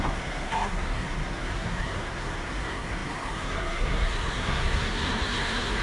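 Slimtype DVD writer drive spinning up as a disc burn begins, a whine rising in pitch from about halfway through over a steady hiss. A click about a second in.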